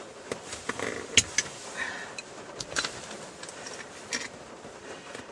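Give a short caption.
Scattered small clicks and metallic taps as the nut and knob on a console shift lever are worked loose with hands and a tool.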